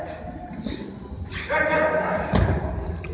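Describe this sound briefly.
Players' distant shouts echoing in a large indoor sports hall, with a few dull thuds of a football being kicked.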